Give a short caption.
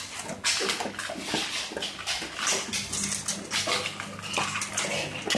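Dog eating dry kibble from a metal bowl: irregular crunching and small clicks.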